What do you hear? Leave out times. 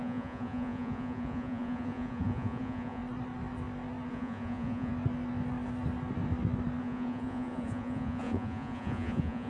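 Muddy flash-flood torrent of a mountain stream, a steady low rumble with irregular knocks from rocks carried in the flow, under a constant low hum.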